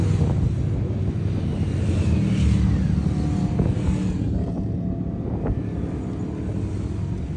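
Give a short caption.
A procession of motorcycles of mixed types, sportbikes and a big touring cruiser among them, riding past one after another at road speed. Each engine note swells and falls away as it passes.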